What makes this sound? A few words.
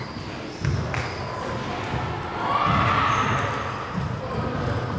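table tennis ball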